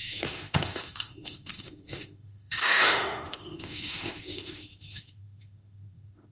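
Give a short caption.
Pleated paper window blind being handled.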